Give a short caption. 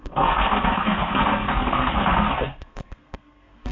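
Hookah bubbling as a long draw is pulled through the hose.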